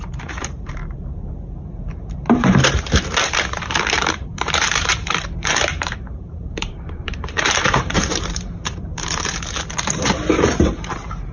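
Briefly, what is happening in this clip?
Cardboard box and packaging being handled while unboxing: irregular bursts of rustling, scraping and tearing with pauses between.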